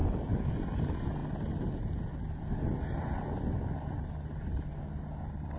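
Helicopter flying overhead and away, its rotor and engine noise fading slowly. A steady low engine hum comes in during the second half.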